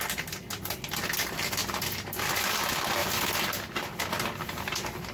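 Plastic bag of shredded cheese being handled, crinkling with many small clicks and crackles, loudest about two and a half seconds in.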